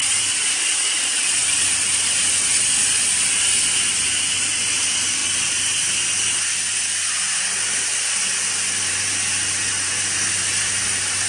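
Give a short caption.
Pressure-washer foam lance spraying snow foam onto a truck: a steady hiss of spray, with a faint low hum underneath.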